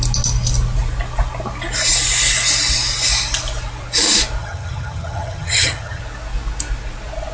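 A person breathing close to the microphone: a long breath about two seconds in, then a short sharp sniff about four seconds in and a softer one near six seconds. A steady low electrical hum and a few faint clicks run beneath.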